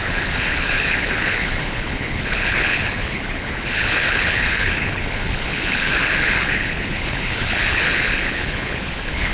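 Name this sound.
waves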